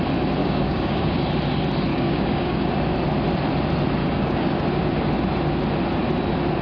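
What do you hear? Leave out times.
Jet aircraft engines running steadily: a loud, even noise with a low hum, unbroken and without single events.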